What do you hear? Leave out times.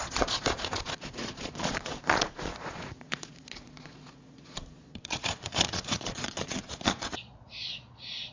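A knife sawing through the crust of a sourdough loaf, the crust crackling and crunching with each stroke.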